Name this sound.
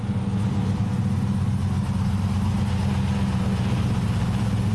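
car engine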